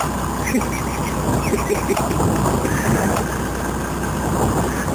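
Jeep engine idling low and steady, with a few sharp clicks and knocks, the loudest a little under a second in.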